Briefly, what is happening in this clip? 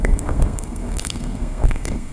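ASMR mouth sounds made right against a handheld recorder's microphone: an irregular string of wet clicks and smacks, with fingers rubbing on the recorder's body underneath.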